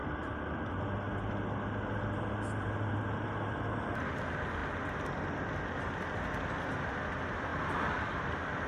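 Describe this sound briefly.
Steady in-cabin road and engine noise of a moving charter bus on the highway.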